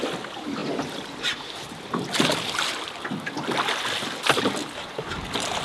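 Water lapping and splashing against the metal hull of an oared drift boat, with scattered knocks. From about five seconds in, wind gusts on the microphone.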